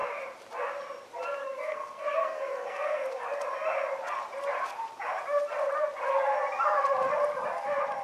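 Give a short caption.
A pack of rabbit hounds baying in full cry as they run a rabbit's track, many short overlapping cries from several dogs at once.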